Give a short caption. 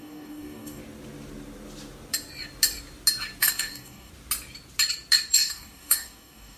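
A spoon clinking and scraping against a small bowl and the rim of a cooking pot, in bunches of sharp knocks with short pauses between, as grated onion is spooned out into the pot.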